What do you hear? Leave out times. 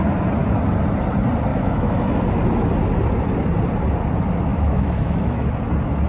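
Diesel engine of a front-loading garbage truck running as it pulls out slowly.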